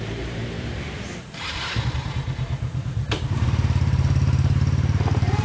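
Small motor scooter engine idling, then pulling away and passing close by, its engine note climbing and growing loud about three seconds in. A single sharp click comes just before the engine gets loud.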